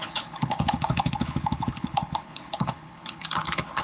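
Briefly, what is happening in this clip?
Typing on a computer keyboard.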